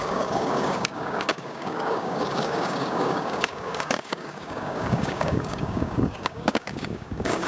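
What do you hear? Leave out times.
Skateboard wheels rolling over pavement, with many sharp clacks of the board popping and landing scattered throughout.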